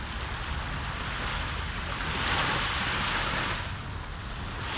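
Small sea waves breaking and washing up a sandy shore, the surf swelling about halfway through and again near the end, over a steady low rumble.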